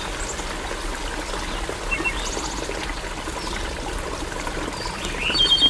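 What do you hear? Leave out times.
Steady running water of a woodland creek, with a few short high chirps over it.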